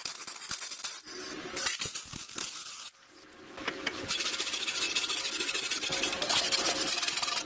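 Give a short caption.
MIG welder arc on thin sheet steel, a steady crackling hiss as a small bracket is welded to a panel.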